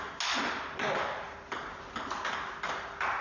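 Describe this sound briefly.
Table tennis rally.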